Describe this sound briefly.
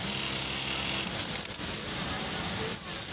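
Steady din of many sewing machines on a garment-factory floor.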